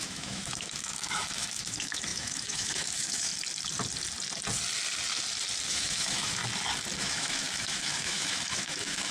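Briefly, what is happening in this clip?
Food frying in a pan, sizzling steadily, with a utensil stirring and clicking against the pan.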